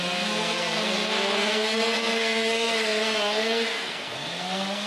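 Two-stroke petrol chainsaw revved up to high speed and held there for about three and a half seconds, then dropping back, with a second short rev just before the end.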